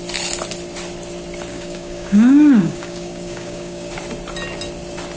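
A person eating crispy fried food, giving a short, loud closed-mouth 'mmm' that rises and falls in pitch about two and a half seconds in, with a faint crunch of a bite near the start. A steady low electrical hum runs underneath.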